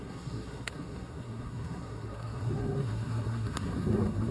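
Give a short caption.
Wind buffeting and road rumble picked up by a handlebar-mounted GoPro Hero 2 on a bicycle riding over wet pavement: a steady low rumbling noise.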